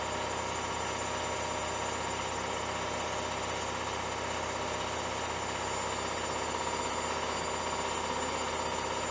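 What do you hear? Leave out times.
Hoover Dynamic 1400 front-loading washing machine running mid-cycle.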